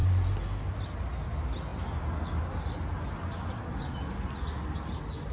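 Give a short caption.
Small birds chirping over a steady low engine rumble.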